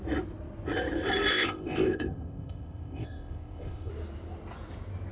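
Handmade 316 stainless steel boat rod holder being turned and slid out of its swivel mount: metal rubbing and scraping for about a second and a half, starting about a second in, with a couple of light clicks before and after.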